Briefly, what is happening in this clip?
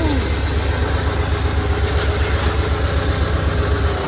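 Gravely 817 garden tractor engine started on choke.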